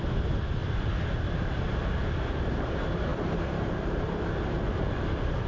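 Wind buffeting the microphone of a moving motorbike, with the bike's engine and road noise running steadily underneath.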